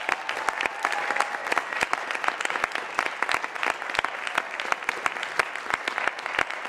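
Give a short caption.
Audience applauding: dense clapping that breaks out suddenly and carries on steadily.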